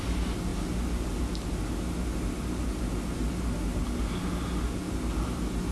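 Steady low hum with an even hiss over it: constant background room noise, with no distinct event.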